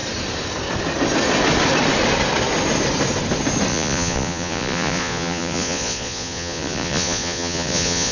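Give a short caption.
Freight train of tank cars and hopper cars rolling past close by: a steady rumble of steel wheels on rail with clicking over the rail joints.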